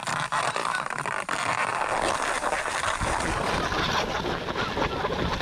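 Skis sliding over packed snow, with irregular clicks and scrapes in the first couple of seconds and wind rumbling on the microphone from about halfway through.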